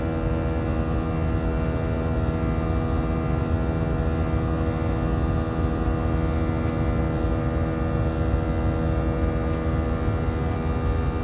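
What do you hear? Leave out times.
IAE V2500 turbofan of an Airbus A319, heard inside the cabin during the climb. It runs steadily as a chord of several droning tones held over a deep engine rumble: the "engine symphony" typical of this engine.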